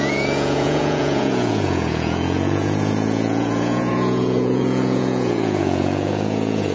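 New Holland 3630 tractor's three-cylinder diesel engine running at high revs, sagging and picking back up three times: about one and a half seconds in, about five and a half seconds in and near the end.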